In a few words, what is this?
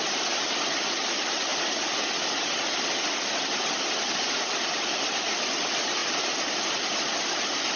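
waterfall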